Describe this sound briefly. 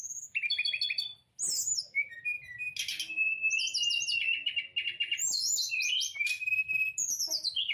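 Brown-chested jungle flycatcher (sikatan rimba dada coklat) singing: varied rapid chirps, trills and sliding whistled phrases in short bursts with brief pauses.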